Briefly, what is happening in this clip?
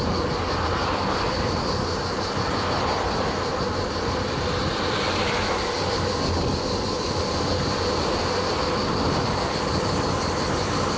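Wind buffeting the microphone of a bicycle-mounted action camera at riding speed, with road noise and a steady faint hum underneath.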